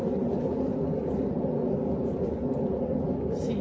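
A paint spinner starting abruptly and running at a steady speed, turning a wet acrylic pour canvas: a steady rumbling whir.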